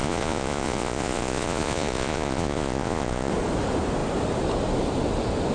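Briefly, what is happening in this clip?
Rough ocean surf: whitewater washing all around, a loud, steady rushing of water.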